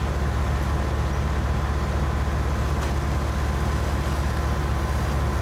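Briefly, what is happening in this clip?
Heavy fire-truck diesel engine running steadily at a constant speed, a loud low drone.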